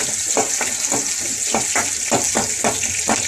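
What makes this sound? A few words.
frying onions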